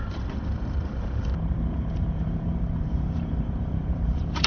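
Low steady rumble, with a steady engine hum setting in about one and a half seconds in.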